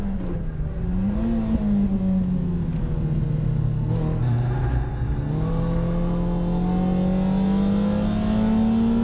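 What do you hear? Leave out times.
Citroën Saxo Cup track car's engine heard from inside the cabin while being driven hard, its revs climbing, holding and dropping sharply a few times, with constant road and tyre rumble underneath.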